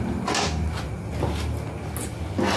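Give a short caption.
Scattered light clicks and knocks of metal engine parts being handled on a bare Mitsubishi 4D56 cylinder block as a piston is set onto a bore.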